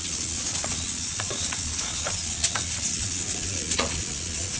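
Food sizzling on a barbecue grill: a steady hiss with scattered crackles and pops.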